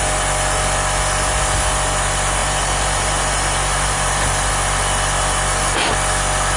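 Compressed air hissing steadily as it escapes from the centre cylinder's pipe joints and past its valve on a miniature three-cylinder steam locomotive under an airline leak test, the sign of leaking joints and a poorly sealing valve. A brief sharp knock comes about six seconds in.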